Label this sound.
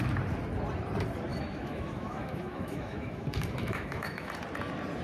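gymnast landing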